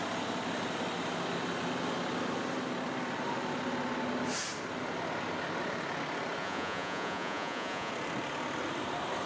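A heavy fire truck's engine running steadily as it moves past. About halfway through there is a short, sharp hiss of air brakes.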